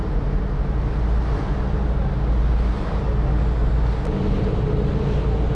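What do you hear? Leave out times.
Passenger ferry's engine droning as the boat motors past close by, over a steady low rumble.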